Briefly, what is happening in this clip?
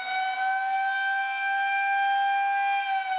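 Federal Signal 2001-130 rotating electromechanical outdoor warning siren sounding the Attack signal.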